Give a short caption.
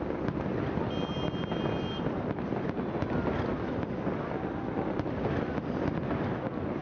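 Aerial fireworks bursting continuously, a dense mix of booms and crackles.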